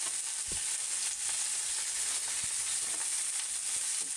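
Salmon pieces frying in hot olive oil in a cast iron skillet: a steady, high-pitched sizzle, with a faint low knock about two-thirds of a second in.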